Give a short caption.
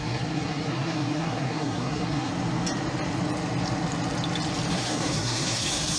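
A taco frying in oil in a cast-iron skillet, sizzling steadily.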